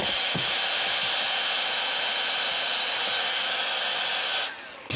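Milwaukee cordless heat gun blowing steadily while heating a battery case's glued seam, with a couple of light knocks in the first half second. It cuts off abruptly near the end, and a sharp knock follows.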